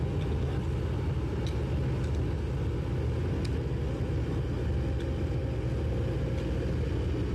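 Kobelco SK200-8 excavator's diesel engine running steadily, loud and close, with a deep low hum that does not change.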